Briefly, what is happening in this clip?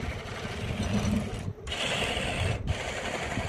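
Wood being scraped or sanded by a tool in a run of short passes, each broken off by a brief gap, over a steady hum.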